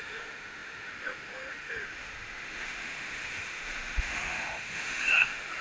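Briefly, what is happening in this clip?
Whitewater rapids rushing steadily around an inflatable raft.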